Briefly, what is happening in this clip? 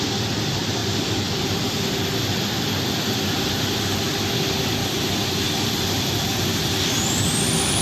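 Airliner engines, turboprop and jet, on the runway after landing: a steady rushing noise.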